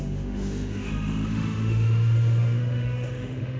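A motor vehicle's engine running nearby, its low hum swelling to its loudest about two seconds in and then easing off, over a steady hiss of rain on the wet street.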